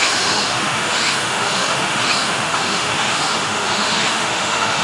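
Steady outdoor background noise with a faint short chirp repeating roughly once a second.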